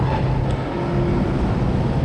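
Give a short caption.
Steady shopping-mall ambience: a low, even background rumble with faint, brief snatches of distant voices.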